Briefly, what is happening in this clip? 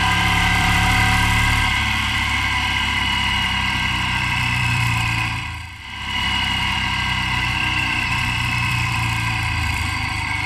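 V-twin motorcycle engine under way, heard through a mount-fixed action camera that picks up the bike's vibration, with revs rising and dropping several times as it pulls away and accelerates.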